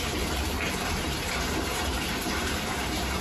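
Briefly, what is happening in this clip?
Water running from the tap into a bathtub, filling it: a steady rush of water that keeps an even level throughout.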